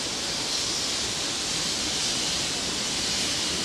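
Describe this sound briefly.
JNR Class D51 steam locomotive venting steam from its open cylinder drain cocks as it moves off, clearing condensate from the cylinders.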